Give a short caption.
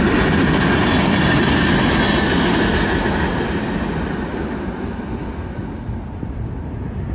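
Freight train cars rolling past at speed, steel wheels clattering on the rails in a loud, steady rumble.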